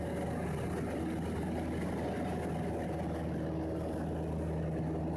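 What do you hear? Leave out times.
Light aircraft's piston engine and propeller droning steadily in cruise, heard from inside the cabin as a loud, even hum with a few steady pitched tones.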